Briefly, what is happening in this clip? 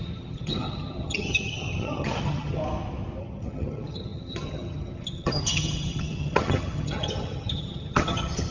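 Badminton rally in a large indoor hall: sharp racket strikes on a shuttlecock and footfalls on a wooden court, with short squeaks of rubber-soled shoes and players' voices in between.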